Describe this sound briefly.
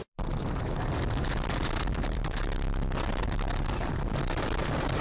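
Loud, steady noise of a moving vehicle with wind on the microphone.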